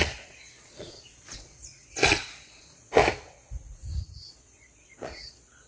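Wet laundry being handled and shaken out onto a wire clothesline: several sharp flaps and swishes of heavy damp fabric, a second or so apart, the loudest two near the middle.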